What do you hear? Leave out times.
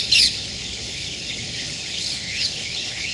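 A large flock of small birds calling together in a dense, steady chatter, with louder sharp chirps standing out in quick runs of two to five.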